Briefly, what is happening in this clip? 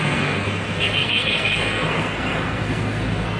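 A steady low motor hum over a wash of outdoor noise.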